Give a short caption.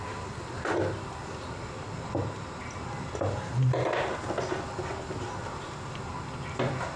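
Pots, pans and utensils clattering: a string of separate knocks and clinks.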